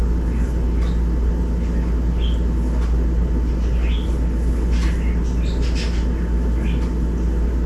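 A steady low background rumble, with faint, irregular rubbing of a wet wipe across a phone's glass screen.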